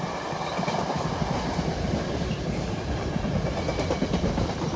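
Empty container flat wagons of a freight train rolling past, wheels clattering over the rails with a steady loud rumble.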